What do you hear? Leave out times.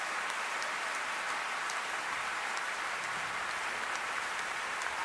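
Large concert-hall audience applauding: a dense, steady patter of many hands clapping.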